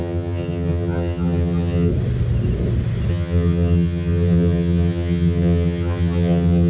Chiquinquirá, Boyacá, Colombia - Medium environment
Rural land located in the department of Cundinamarca in cold climate, sucre occidental village, national road Chiquinquirá Bogotá.
Road and airway with heavy traffic due to its proximity to the capital of Colombia. Bordering territory between Boyacá and Cundinamarca, 1 kilometer from the national road, surrounded by cattle farms with domestic animals such as dogs, which are the guardians in rural areas.